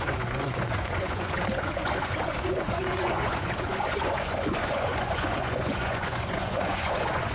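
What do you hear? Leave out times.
Several people wading through knee-deep floodwater, the water sloshing and splashing irregularly around their legs with each step.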